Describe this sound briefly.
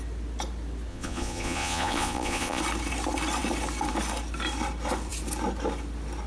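Manual metal meat grinder grinding dry pig-feed pellets into powder: faint crunching with scattered metallic clicks and some crinkling of the plastic bag. It comes in two busier stretches.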